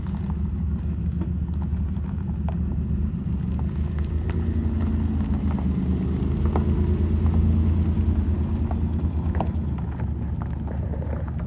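2008 Chevrolet Impala LS's 3.5-litre V6 running with a steady low hum while the car pulls away over gravel, with scattered light clicks above the engine sound; it grows a little louder about two-thirds of the way through.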